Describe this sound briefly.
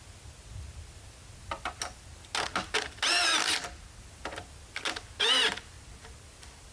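Cordless drill driving screws through a 2x4 guide board into a log, in several bursts of motor whine that rise in pitch as the trigger is pulled and fall away as each screw seats.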